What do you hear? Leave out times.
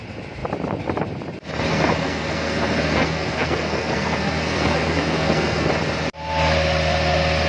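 Motorized outrigger boat underway: its engine drones steadily at cruising speed, with wind and rushing water.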